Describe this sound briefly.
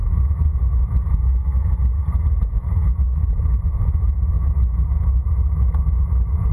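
Steady wind rumble on the microphone and road noise from a camera moving quickly downhill on asphalt. It is a loud, even, low rumble without pauses.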